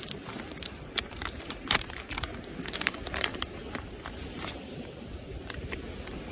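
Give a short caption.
Berkley Gulp! Isome plastic bait bag crinkling and its resealable zip being worked open in gloved hands: a run of irregular crackles and clicks over a steady low background rumble.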